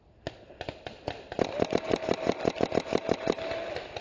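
Paintball marker firing: a few scattered shots, then a rapid string of about a dozen shots at roughly six a second, with a steady whine running under the rapid string.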